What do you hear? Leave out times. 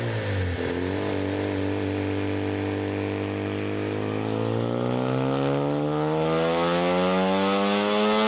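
Mazda RX-7 FD's twin-turbo 13B rotary engine under full load on a chassis dyno, heard from behind its 3-inch exhaust.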